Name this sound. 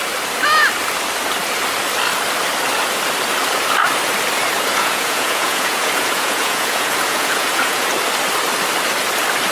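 stream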